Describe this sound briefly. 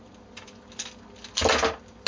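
Metal tools and small parts clinking and clattering against a workbench and an acrylic 3D-printer extruder, as a screw with a nut behind it is worked loose with slip-joint pliers and a screwdriver.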